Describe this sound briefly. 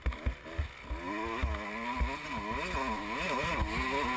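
Motocross bike's engine revving up and down as the rider works the throttle through a turn.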